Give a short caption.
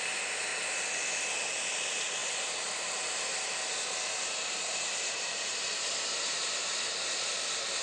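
Hand-held hair dryer running steadily while drying a wet puppy, a constant blowing rush with a thin high whine.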